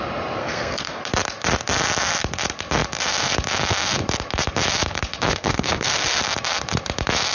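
MIG welder (Multipro MIG-MMA/TIG 160 A-SC) welding steel with solid wire under CO2 shielding gas at about 70 amps: the arc strikes about half a second in and crackles irregularly with sharp pops over a steady hiss.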